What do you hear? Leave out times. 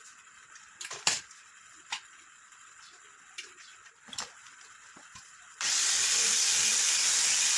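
Light metallic clicks and taps of hand tools working an aluminium square-tube frame.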